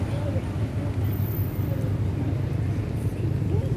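Indistinct background voices of people talking over a steady low rumble.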